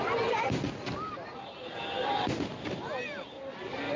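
Fireworks going off: two sharp bangs about two seconds apart, over the voices and shouts of a large crowd.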